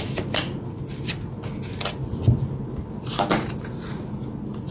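Tarot cards being handled: a card drawn from the deck, flipped and laid down, giving a few short snaps and taps, the loudest two close together about three and a half seconds in.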